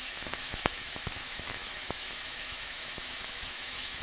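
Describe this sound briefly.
Shower water running.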